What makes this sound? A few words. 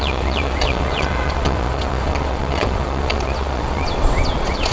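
bird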